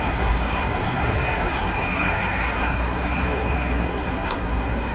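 Railway station platform ambience: a steady low rumble with a faint high whine, and one sharp click about four and a half seconds in.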